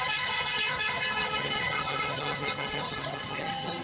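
A horn sounding one long steady note that fades out about two and a half seconds in, over the hum of an urban park with people's voices.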